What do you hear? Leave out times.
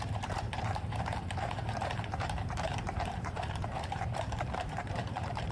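Many horses' hooves clip-clopping on the paved road as mounted riders and a horse-drawn carriage pass, a dense, continuous patter of hoofbeats over a steady low rumble.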